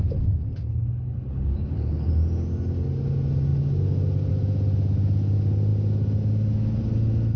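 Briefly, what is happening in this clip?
Dodge Ram's 24-valve Cummins turbo-diesel running under way, heard inside the cab, with the 47RE automatic freshly rebuilt.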